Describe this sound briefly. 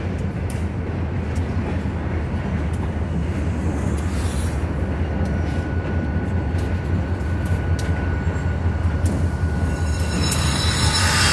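NYSW Susquehanna diesel locomotives moving slowly through a yard, engines running with a steady low drone.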